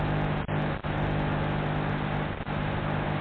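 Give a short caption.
Steady, loud drone of a Bixler 3 model airplane's electric motor and propeller with wind noise, picked up by the onboard FPV camera's microphone. It holds one pitch, with a few brief dropouts.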